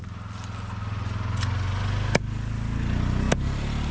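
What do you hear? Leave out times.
A knife scraping the scales off a large fish, a continuous rasping with many short sharp clicks, over a constant low hum.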